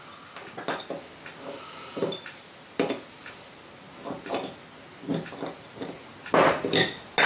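Hands working a motorcycle carburettor and small tools at the main jet holder: scattered light metallic clicks and taps, then two loud metal clatters near the end.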